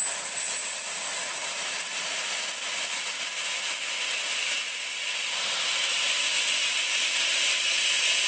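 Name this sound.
helicopter turbine engine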